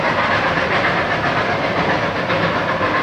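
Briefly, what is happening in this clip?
Narrow-gauge Puffing Billy Railway train running on the track, the sound slowly fading as it draws away.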